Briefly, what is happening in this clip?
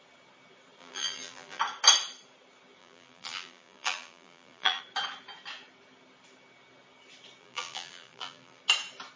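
Utensils clinking and knocking against dishes and a stainless steel bowl: about fifteen sharp, irregular clinks, some ringing briefly, over a faint steady hum.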